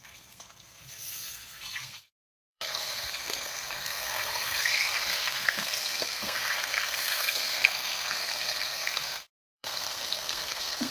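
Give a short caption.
Chitol (clown knifefish) steaks frying in hot mustard oil.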